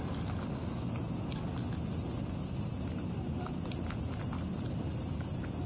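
A steady, high-pitched insect chorus drones over a constant low rumble. A few faint, short ticks come through it now and then.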